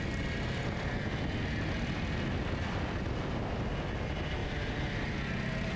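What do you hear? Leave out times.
A racing kart's old IAME two-stroke engine, heard from onboard at racing speed.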